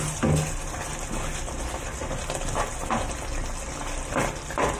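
Spatula stirring chicken green curry as it simmers in a pan of coconut sauce: a steady low sizzle broken by about five sharp knocks of the spatula against the pan, two close together near the end.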